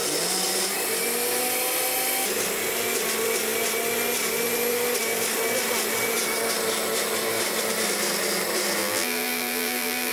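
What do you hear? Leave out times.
Small personal blender grinding turmeric, onion and garlic.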